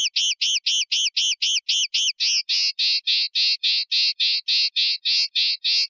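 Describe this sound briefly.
Common linnet singing.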